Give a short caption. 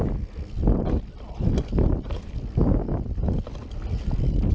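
Mountain bike riding fast down a rough dirt singletrack: a steady low rumble of wind on the bike-mounted camera's microphone and tyres on dirt, with frequent irregular knocks and rattles as the bike hits roots and rocks.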